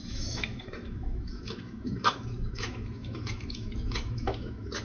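Jindo-mix dog chewing softly, a string of faint, irregular mouth clicks.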